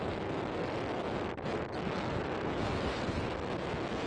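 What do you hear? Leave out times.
Road and wind noise inside a moving car.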